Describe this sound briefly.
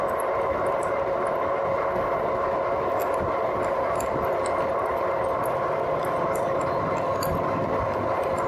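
2018 RadMini electric fat-tire bike cruising at a steady speed: a steady whine from the hub motor over the hum of the fat tyres on pavement, with faint scattered ticks.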